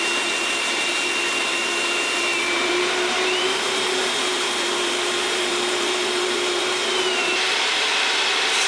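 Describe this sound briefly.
A compact Bosch table saw's blade and a Milwaukee hammer drill run together: the drill spins a hinoki blank while the blade shaves it down into a round dowel. A steady motor whine sits under the hiss and rasp of wood being cut.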